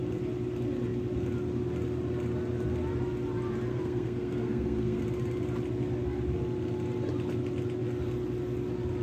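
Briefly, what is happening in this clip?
Plastic access covers on the underside of an LG XNOTE R510 laptop being handled and lifted off.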